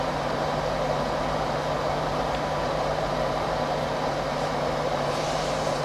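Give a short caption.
Steady background hiss with a constant low hum: the recording microphone's room tone between narration.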